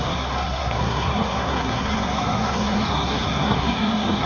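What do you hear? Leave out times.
Optical lens edger grinding a bevel into the edge of a prescription lens. The steady motor-and-wheel hum has a low pitch that sags and recovers now and then as the turning lens works against the bevel wheel.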